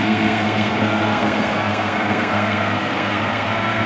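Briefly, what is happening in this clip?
Pilatus PC-7 turboprop trainers in formation aerobatics, their PT6A turbine engines and propellers making a steady drone whose pitch shifts slowly as they dive.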